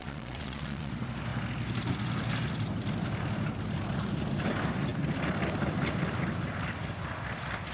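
Twin radial engines of a North American B-25J Mitchell bomber running at moderate power as it moves along the runway, swelling in the middle and then easing off, with wind on the microphone. A single sharp click comes near the end.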